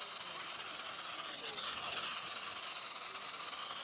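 Live steam model of a Pennsylvania Railroad steam locomotive hissing steam steadily as it runs along the track. The hiss dips briefly about one and a half seconds in.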